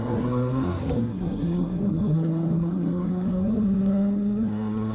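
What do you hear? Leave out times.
Nissan RB20 straight-six engine heard from inside the car, pulling hard with its pitch climbing.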